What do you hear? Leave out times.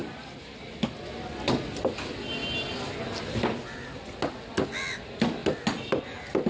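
A large knife chopping raw fish into chunks on a wooden cutting board.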